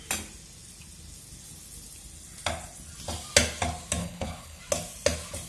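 Ginger-garlic paste sizzling in hot oil in a metal pan, with a single tap near the start. From about halfway through, a metal spatula scrapes and stirs against the pan in quick strokes, about two a second.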